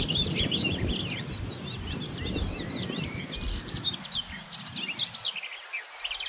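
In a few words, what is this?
birds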